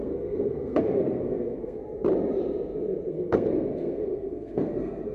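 A padel rally: rackets striking the ball, with its bounces, as six or so sharp pops about a second apart, echoing in the enclosed court.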